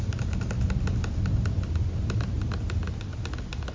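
Fingernails and fingertips tapping on a glossy book page: many quick, irregular light taps.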